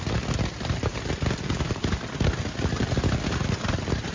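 Hailstones pelting a nylon tent: a loud, dense, rapid drumming of impacts that goes on without a break, heard from inside the tent.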